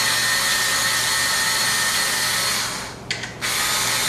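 Power screwdriver running with a steady whine as it backs screws out of a Corvette rear-window screen. It stops briefly about three seconds in, then starts again.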